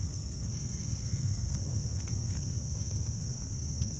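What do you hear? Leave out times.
A chorus of insects giving one steady, shrill, unbroken drone over a low rumble of background noise.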